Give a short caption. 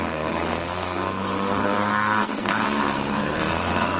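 Engines of children's small mini motorcycles running on a dirt oval, their pitch rising and falling with the throttle.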